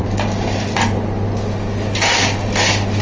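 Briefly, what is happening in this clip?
Spoon and hand sliding food across a metal plate, with roasted peanuts, chopped dates and coconut pushed off into a plastic bowl. A few light clicks come first.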